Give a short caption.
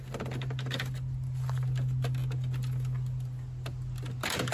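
Plastic clips and trim of a car's front grille clicking and knocking as it is worked loose and pulled off.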